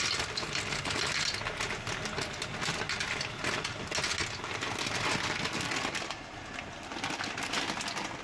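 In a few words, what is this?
dry pasta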